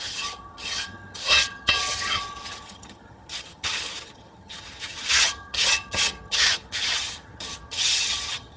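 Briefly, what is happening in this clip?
A paper towel held in metal tongs rubbed in a dozen or so quick strokes across the seasoned surface of a cast-iron Joseon griddle, wiping it clean.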